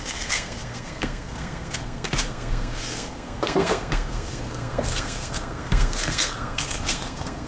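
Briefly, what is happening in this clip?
Trading cards being handled and sorted by hand.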